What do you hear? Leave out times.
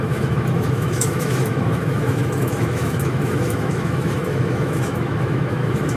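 Steady low hum of background machine or room noise, with a few faint clicks.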